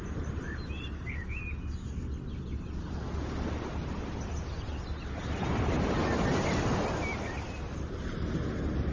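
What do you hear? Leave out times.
Outdoor nature ambience.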